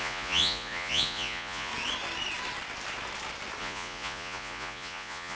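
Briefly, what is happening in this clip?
Studio audience applauding, with whistles rising and falling above the clapping.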